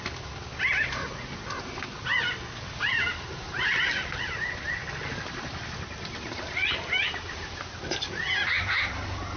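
Wild birds calling outdoors in short chirps, a dozen or so scattered irregularly, some in quick pairs.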